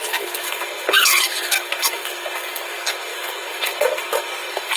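Foam packing peanuts rustling and squeaking as they are scooped out of a cardboard box by hand. There is a squeaky burst about a second in and another near the end, and a sharp tap about four seconds in.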